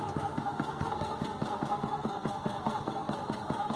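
Austro Engine AE50R single-rotor Wankel engine running roughly at low power just after starting, with an uneven pulsing beat. It shakes and vibrates because a stuck apex seal has cost it compression.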